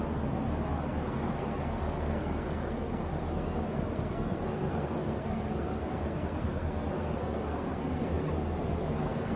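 Diesel locomotive engines running with a low steady rumble as they slowly haul a train of passenger cars, growing a little louder near the end.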